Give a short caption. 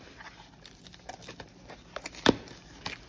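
A small cardboard box being opened by hand, its taped flaps pried and pulled up: scattered rustles, scrapes and crackles of cardboard and tape.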